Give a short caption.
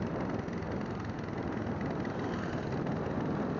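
Riding in town traffic on a Suzuki Smash motorcycle: its small engine runs under way with road and wind noise, and other vehicles are close around.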